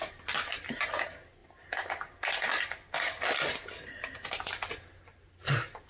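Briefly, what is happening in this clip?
Foil packet crinkling and crackling as it is worked and torn open with the teeth, in several short bursts of crackles.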